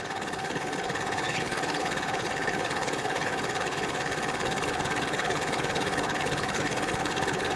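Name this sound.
machine drone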